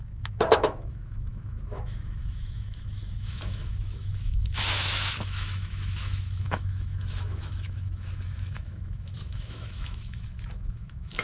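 Small wood fire in a metal fire tray crackling and ticking as sticks are handled and pushed in, over a steady low rumble. A brief loud hiss about four and a half seconds in, and a short pitched call about half a second in.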